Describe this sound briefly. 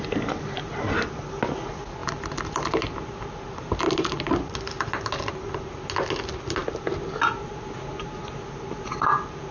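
Kitchen clatter: a wooden spoon stirring and scraping in a stainless steel pot, with glass jars and a metal pot lid knocking and clinking. It is a long run of separate sharp clinks and knocks.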